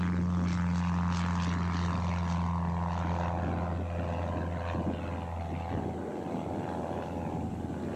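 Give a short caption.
Aircraft engines running at an airfield.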